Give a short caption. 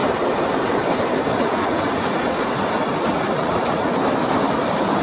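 Freight wagons of an intermodal train loaded with swap bodies rolling past at speed, with a steady, unbroken noise of wheels on the rails.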